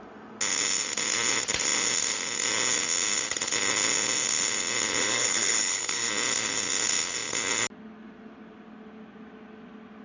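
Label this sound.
welder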